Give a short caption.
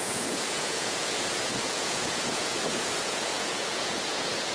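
Laxapana Falls' water rushing over the rock lip at the top of the falls: a loud, steady rush with no let-up.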